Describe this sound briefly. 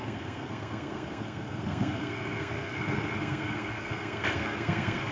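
Crawler excavator working: its diesel engine runs under load with a steady hydraulic whine as it digs and swings soil into a dump truck.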